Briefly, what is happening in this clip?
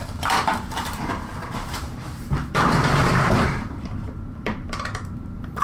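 Hands handling a hockey card box and its packs: scattered sharp taps and clicks of cardboard and card stacks.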